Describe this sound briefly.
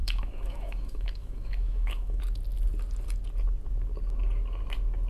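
A person chewing mouthfuls of smoked turkey leg meat close to the microphone, with irregular wet clicks from the mouth and from fingers pulling the meat apart, over a steady low hum.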